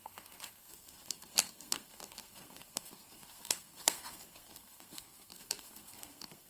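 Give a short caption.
A screwdriver working a screw through a rubber-padded foot strap: scattered, irregular small clicks and short scrapes of the metal tip on the screw, mixed with hands handling the strap.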